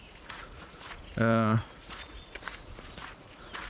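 Footsteps on a sandy dirt path at about two steps a second. About one and a half seconds in, a man's voice holds a brief hesitant "yy", the loudest sound here.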